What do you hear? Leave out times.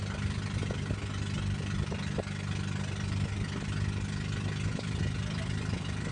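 Small wooden boat's engine running steadily underway, a low even drone over a steady hiss of wind and water.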